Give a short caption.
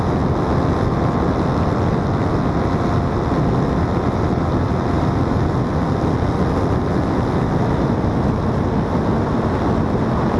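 Paramotor engine and propeller running steadily in flight, heavily mixed with wind buffeting the microphone.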